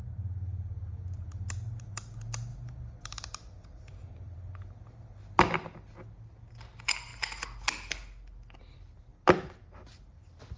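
Clicks and knocks of a Nikkor 28mm f/2.8 manual lens being handled and fitted onto its plastic rear cap. The lens comes down on the desk with a sharp knock about five and a half seconds in, followed by a flurry of small clicks and rubbing as its rings are turned, and another sharp knock near the end.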